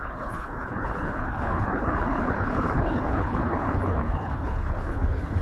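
Heavy storm-swell (ressaca) surf breaking on the beach: a rushing wash with a deep rumble that grows louder about one and a half seconds in and stays loud.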